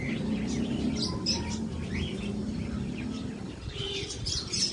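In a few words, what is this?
bird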